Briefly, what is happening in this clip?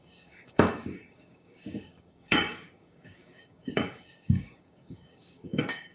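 Wooden rolling pin rolling dough on a tiled countertop.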